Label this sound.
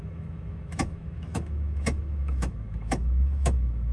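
gear shifter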